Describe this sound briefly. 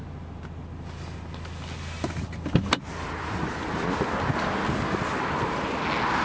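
Steady low hum of a Mercedes C220 CDI's turbo-diesel engine idling, heard inside the cabin.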